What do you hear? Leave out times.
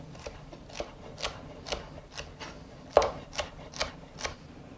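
Chef's knife dicing celery on a wooden cutting board.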